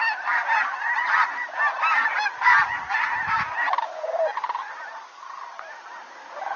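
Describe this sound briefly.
A large mixed flock of snow geese and sandhill cranes calling, a dense chorus of many overlapping honks and calls.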